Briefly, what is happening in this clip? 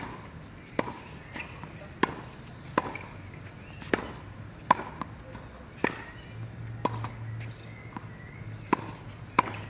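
Tennis balls struck on racket strings in a volley rally at the net.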